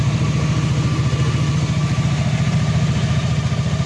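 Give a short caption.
Small vehicle's engine running steadily, heard from inside the cab, over an even hiss of heavy rain and wet tyres on a flooded road.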